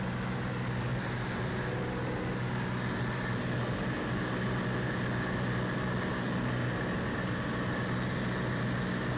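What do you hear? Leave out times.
Cessna 206's six-cylinder piston engine and propeller running steadily in flight, heard inside the cabin as a constant drone with airflow noise.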